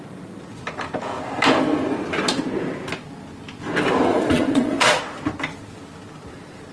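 A wooden drawer slides open with a sharp click and a sliding rub. Then it is pushed shut with another slide that ends in a sharp knock about five seconds in, followed by a few light clicks.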